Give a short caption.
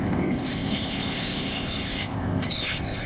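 Class 47 diesel locomotive's Sulzer twelve-cylinder engine running as the locomotive hauls coaches slowly past, growing louder as it approaches.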